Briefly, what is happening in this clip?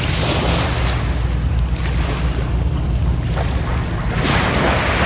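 Small waves washing onto a sandy shore, with wind rumbling on the microphone underneath.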